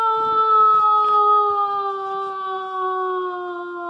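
A woman's voice drawing out one long 'caaaan't' on a single held vowel, its pitch sliding slowly down.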